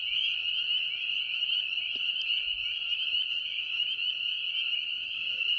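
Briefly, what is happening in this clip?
Dense chorus of spring peepers: countless short, high peeps overlapping into one steady, shrill wall of sound.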